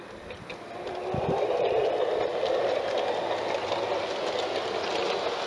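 LGB G-scale model train (a Krokodil electric locomotive and its wagons) rolling past on its track: a steady running hum of wheels and drive gear, getting louder about a second in, with faint clicking from the wheels.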